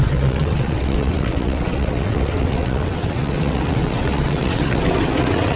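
Automatic car wash heard from inside the vehicle's cabin: a steady rumble and wash as cloth strips and foam work over the car, with a brighter hiss of water spray on the glass building from about two and a half seconds in.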